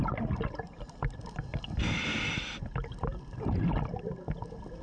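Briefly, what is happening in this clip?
A scuba diver breathing through a regulator underwater.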